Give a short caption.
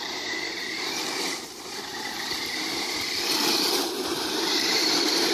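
Himoto Bowie 1:10 electric RC monster truck's motor and gears whining, rising and falling in pitch as it accelerates and drifts, with its tyres scrabbling over loose gravel.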